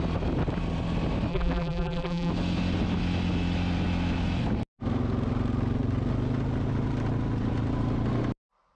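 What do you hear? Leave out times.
Honda ATV (four-wheeler) engine running steadily as it is ridden across snow-covered lake ice. It breaks off for an instant late on.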